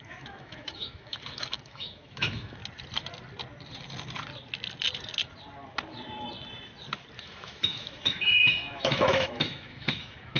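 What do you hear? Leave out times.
Scattered small clicks, scrapes and knocks of raw carp pieces being handled and cut with a knife on a banana leaf.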